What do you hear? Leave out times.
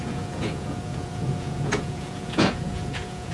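A rubber drive belt being worked by hand onto the alternator and engine pulleys.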